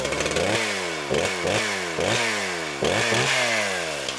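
A small gasoline engine revved in a series of quick throttle blips, about seven, its pitch jumping up and falling back after each.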